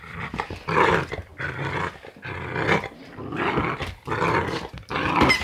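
Dog growling in repeated bursts, about one a second, while tugging on a toy held in a person's hand during play.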